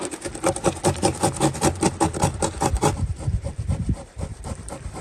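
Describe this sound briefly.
A block of raw white animal fat being grated on a cone-shaped stainless steel grater.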